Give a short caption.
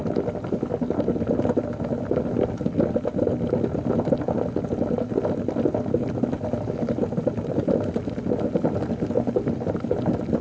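Liquid bubbling continuously and lightly: a dense, steady patter of small bubbles that holds an even level throughout.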